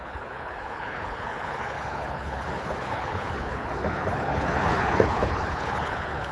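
A vehicle passing, its noise growing louder to a peak about five seconds in and then fading.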